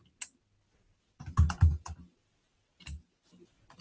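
Computer keyboard keystrokes as a word is typed: a few separate taps, then a quick run of several keys about one and a half seconds in, then one more tap.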